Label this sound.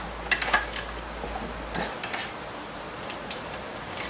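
clicks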